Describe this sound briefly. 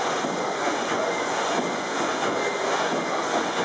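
The 1901 Sulzer-built steam engine of the paddle steamer Uri running at cruising speed: a steady mechanical clatter and rush from its moving cranks and connecting rods.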